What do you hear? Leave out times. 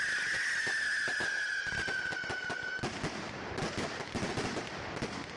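Fireworks going off.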